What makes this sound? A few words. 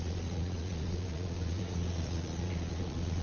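spray gun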